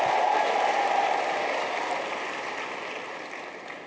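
Congregation applauding, the clapping fading away steadily.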